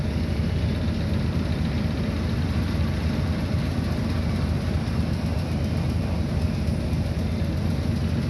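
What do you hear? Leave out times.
A large ship's engines running underway.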